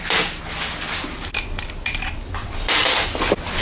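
Small loose metal engine parts clinking as they are handled and set down: the freshly removed cylinder head bolts and their washers. A sharp clink comes about a third of a second in, a few light ticks follow, and a louder cluster of clinks comes about three seconds in.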